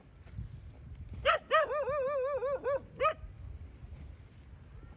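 Dog barking: a single bark, then a quick run of about seven barks close together, then one more bark.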